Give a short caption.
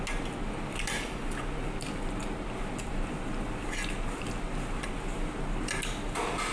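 Close-up eating sounds as bibimbap is eaten by hand from a plate: chewing and a few short clicks and smacks, from the mouth and from fingers and a spoon at the plate. These sit over a steady background hum.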